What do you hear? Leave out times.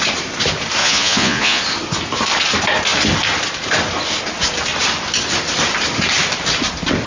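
Irregular footsteps and scuffs crunching on a debris-strewn floor, with scattered clicks and knocks.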